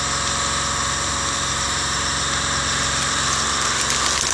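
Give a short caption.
Insects chirping steadily in the undergrowth.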